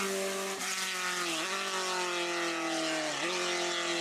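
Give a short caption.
An open-wheel single-seater race car's engine revving hard as it passes at speed.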